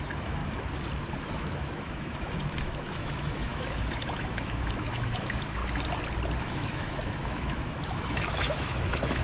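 Fast river current running, a steady rush of water, with a few faint ticks near the end.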